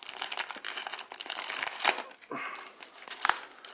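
Paper packaging crumpled and rustled by hand while a small mailed package is unwrapped, with irregular crackles and sharp clicks throughout.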